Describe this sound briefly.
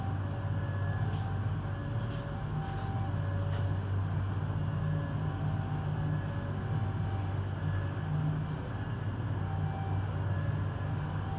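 Diesel-hauled Argo Cheribon passenger train under way as it pulls out of the station, heard from aboard as a steady low rumble with a few faint clicks.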